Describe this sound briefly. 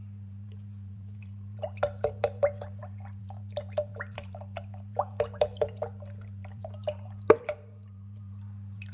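Liquid dripping and plinking into a ceramic pot of cooked barley and ginkgo nuts in a quick run of drops.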